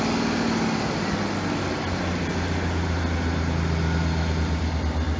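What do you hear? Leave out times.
ScotRail Class 156 Sprinter diesel multiple unit running into the platform, its brakes squealing as it slows. After a break, a Class 156 pulls away, its diesel engines rising into a steady low drone with a climbing whine.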